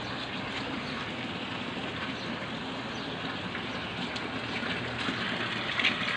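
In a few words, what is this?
running water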